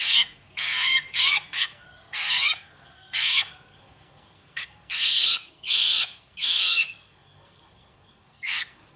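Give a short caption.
Juvenile long-tailed shrike (cendet) giving loud begging calls: short, high, wavering notes repeated over and over.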